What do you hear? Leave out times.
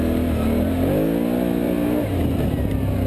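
Can-Am Renegade ATV engine under way, its pitch rising and falling over and over as the throttle is worked.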